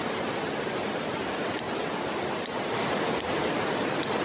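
A shallow river rushing steadily over stones, with a few faint clicks of a lighter being struck, about one a second from partway through, as it tries to light an alcohol stove in the cold.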